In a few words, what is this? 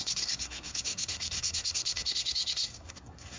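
shaft rubbing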